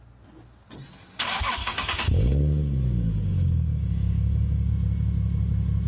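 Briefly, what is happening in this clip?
Nissan 370Z's 3.7-litre V6 with an aftermarket exhaust, heard at the tailpipes.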